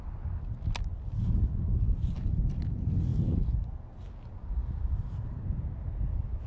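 Low rumble of wind and handling noise on the camera's microphone, with a sharp knock about half a second in and a few more near the end.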